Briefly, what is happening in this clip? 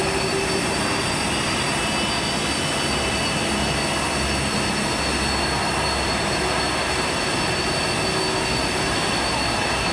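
Jet airliner engines idling on the apron: a steady high whine over a broad rumble.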